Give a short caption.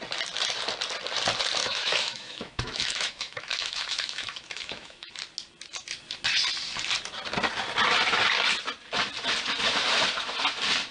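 Packaging of a 2020 Panini Prizm Football hobby box crinkling and rustling as the box is opened and its wrapped card packs are handled and stacked, in irregular bursts.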